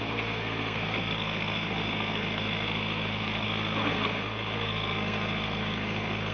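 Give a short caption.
JCB backhoe loader's diesel engine running steadily as the backhoe works.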